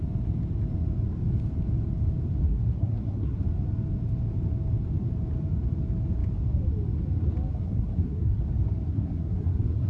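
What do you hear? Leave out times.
Cabin noise of a Boeing 777-300ER rolling on the runway, heard from a window seat over the wing: a deep rumble from its GE90-115B engines and wheels that grows steadily louder, with a faint steady whine above it.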